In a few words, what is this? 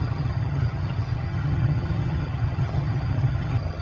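soldering gun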